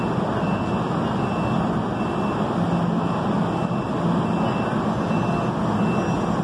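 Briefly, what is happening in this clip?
NJ Transit multilevel push-pull train with an ALP-46 electric locomotive at the platform: a steady hum and whir with a low drone, and a faint high beep repeating at regular short intervals.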